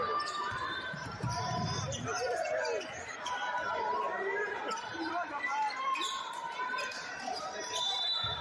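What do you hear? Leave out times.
Basketball being dribbled on a hardwood gym floor, low thuds amid the talk and calls of spectators and players in the gym.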